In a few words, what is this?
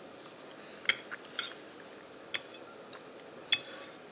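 fork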